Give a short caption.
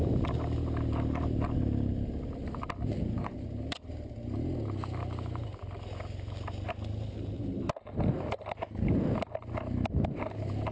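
BMW R100GS Paris-Dakar's air-cooled boxer twin running under load off-road, its revs rising and falling as the throttle is worked.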